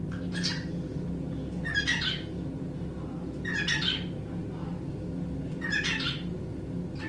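Cockatiel calling: short, high chirping calls about every two seconds, five in all, over a steady low hum.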